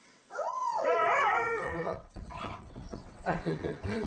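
A dog giving a short howling whine that rises and then falls in pitch, about half a second in and lasting under two seconds. Quieter low noises follow.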